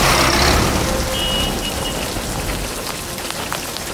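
Steady rain falling on a city street. The rain swells just after the start, then eases over the next couple of seconds.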